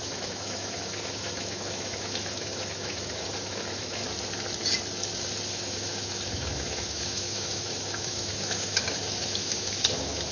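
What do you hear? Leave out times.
Sabudana cutlets deep-frying in hot oil.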